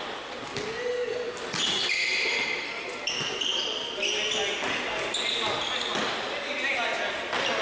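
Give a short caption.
Futsal match play in an echoing sports hall: players shouting to each other, with the ball being kicked and bouncing on the wooden court in frequent short knocks.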